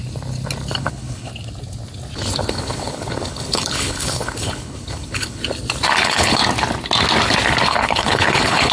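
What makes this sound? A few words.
snail shells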